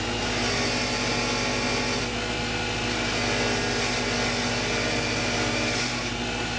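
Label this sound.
power tool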